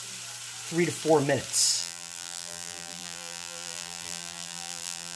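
Steak searing in a hot cast-iron pan with a little olive oil: a steady sizzle.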